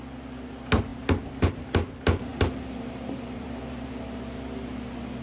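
Six quick strikes on the end of a wood chisel, about three a second, driving it into a small clamped wood block to cut a straight line. A steady low hum sits underneath.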